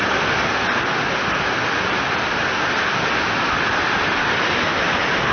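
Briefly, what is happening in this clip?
Landslide of rock and debris pouring down a slope: a loud, steady rushing roar with no break.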